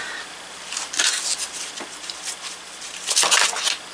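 Tarot cards handled on a wooden table: a light tap as a card is set down at the start and a few faint ticks. Near the end comes a quick flurry of card noise as the deck is picked up to be shuffled.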